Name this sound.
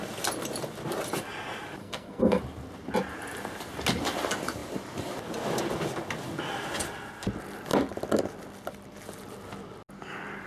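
breathing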